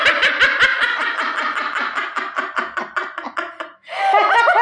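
People laughing hard in quick, repeated bursts, breaking off briefly about four seconds in and then starting up again.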